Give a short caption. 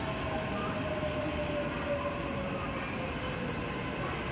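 Mumbai Metro train pulling into the platform: steady running noise with a whine that falls steadily in pitch as it slows to a stop.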